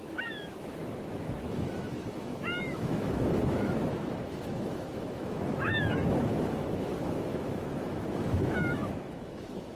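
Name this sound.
ocean waves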